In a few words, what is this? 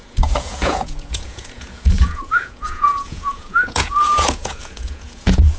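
whistling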